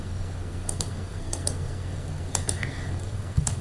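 A computer mouse button clicking about four times, each click a quick press-and-release pair, over a faint steady low hum.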